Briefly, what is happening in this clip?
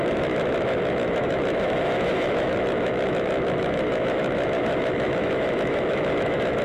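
Several Go-ped scooters' small two-stroke engines running and idling together, a loud, steady drone.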